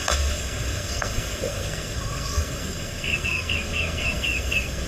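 A putter strikes a golf ball with a sharp click about a third of a second in, and the ball gives a fainter tap about a second later. Near the end a bird repeats a short, falling chirp about four times a second for roughly two seconds.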